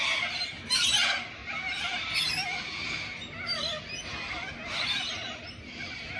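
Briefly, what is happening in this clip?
A flock of corellas and cockatoos screeching, many harsh overlapping calls at once.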